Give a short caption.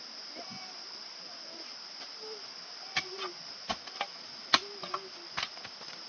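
A steady high insect drone over outdoor quiet.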